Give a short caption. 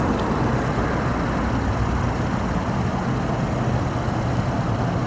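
Steady motor-vehicle noise from the street: an engine running with a low hum under road traffic.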